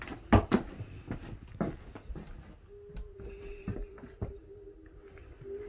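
Footsteps on old wooden floorboards: a run of hollow knocks about every half second, the loudest about half a second in.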